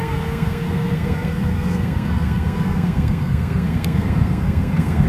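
Airbus A319 airliner's jet engines running at low thrust during taxi, heard inside the cabin: a steady low rumble that grows slowly louder, with a faint whine rising a little in pitch early on and fading.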